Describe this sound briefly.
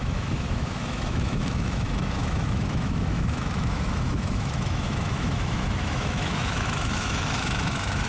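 Strong wind buffeting the microphone as a loud, steady low rumble.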